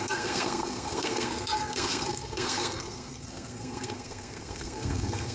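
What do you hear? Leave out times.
A pot of chicken stew in sauce bubbling as it cooks.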